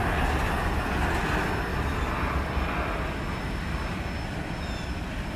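Covered hopper cars of a freight train rolling by on the rails, a steady rumble that slowly fades as the last car moves away.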